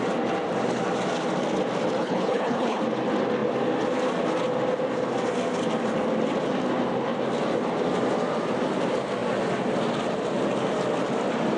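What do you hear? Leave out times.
A field of NASCAR V8 stock cars running laps on a short oval, their engines blending into one loud, steady drone.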